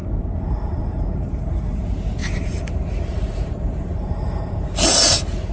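Low steady hum inside a car cabin with the engine idling, with faint rustling. Near the end comes one short, loud, breathy burst like a snort or sniff.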